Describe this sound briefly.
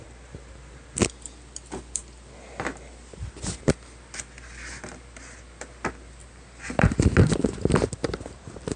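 Scattered clicks and knocks of plastic parts being handled.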